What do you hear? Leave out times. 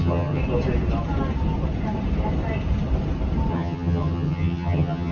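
Inside a moving city bus: a steady low rumble of the engine and road, with indistinct voices over it.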